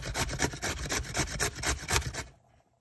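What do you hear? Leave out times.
A carrot being grated on a stainless steel grater.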